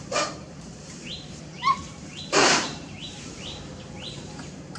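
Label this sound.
bird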